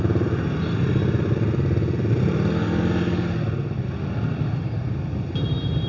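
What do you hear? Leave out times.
Steady street traffic with motorbikes passing.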